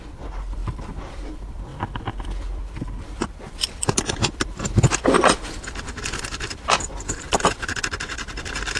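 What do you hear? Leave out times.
Workbench handling noises: scattered clicks, knocks and metallic clinks as steel rods, wooden parts and tools are moved and adjusted.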